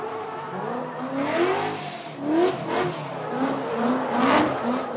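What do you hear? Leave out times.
Drift-spec Ford Mustang V8 revved hard up and down again and again while the rear tyres screech and spin in a drift.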